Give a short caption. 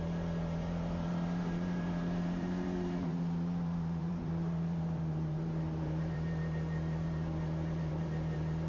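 Ford Escort 1600 engine on Dellorto carburettors running at steady motorway cruise, heard from inside the stripped cabin. The engine note holds nearly constant, with slight shifts in pitch.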